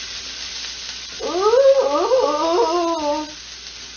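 Shredded hash browns sizzling steadily on an electric griddle. About one and a half seconds in, a wavering, wordless vocal sound like a drawn-out sung 'ooh' rises over the sizzle for about two seconds; it is the loudest sound here.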